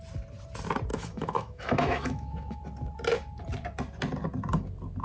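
Light clicks, taps and knocks of skincare products being handled as toner pads are taken out and used, with louder knocks about two and three seconds in.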